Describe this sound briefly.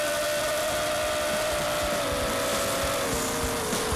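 Brushless motors (Cobra 2204 1960kv) and Gemfan 5030 propellers of a ZMR250 FPV racing quadcopter whining in flight, heard from its onboard Mobius camera.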